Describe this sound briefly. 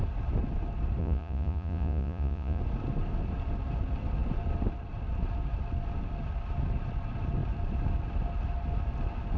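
Steady rush of wind buffeting a bicycle-mounted action camera's microphone at about 40 km/h, heavy and rumbling.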